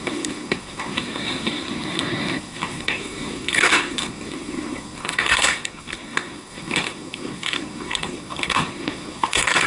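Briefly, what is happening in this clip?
A pit bull chewing and crunching raw venison ribs.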